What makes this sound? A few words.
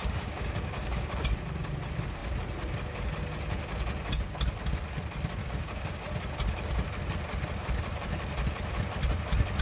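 diesel engine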